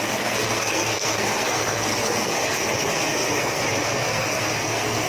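A large pot of rice boiling hard, a steady bubbling of water at a rolling boil. The rice is being parboiled to about 70% done for biryani.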